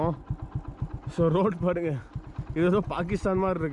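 A voice singing a short repeated phrase in long held notes, three times, over the steady running of a motorcycle engine on the move.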